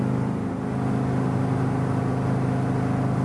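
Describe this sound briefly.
Motorboat engine running steadily at cruising speed, with a low, even drone and water and wind noise beneath it.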